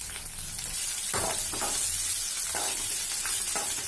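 Shallots, dried red chillies and chana dal sizzling steadily in hot oil in a kadai. From about a second in, a metal slotted spoon stirs them, scraping and clattering against the pan several times.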